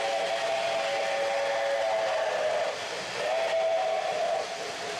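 Model steam-locomotive whistle sounding from the Lionel O-gauge PRR S2 turbine: a chord of three close tones, one long blast of about three seconds, then a short blast of about a second, over the steady rumble of the model trains running on the track.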